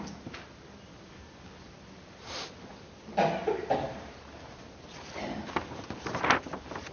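Scattered short coughs and throat noises from people in a quiet room, the loudest about three and six seconds in.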